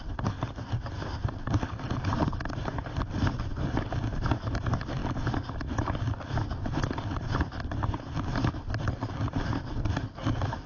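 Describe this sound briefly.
Tall dry grass and weeds rustling and swishing against legs and a body-worn camera, with footsteps, as a person walks briskly through an overgrown field; a steady crackling rustle over a low rumble.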